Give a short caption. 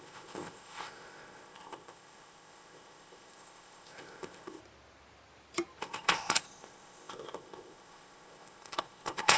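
Sharp metallic clicks of a center punch on a flat metal strip lying on a bench vise, marking drill holes.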